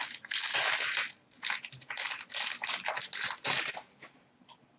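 Plastic card-pack wrappers and cards crinkling as they are handled: a quick run of dry crackles for about four seconds that then stops.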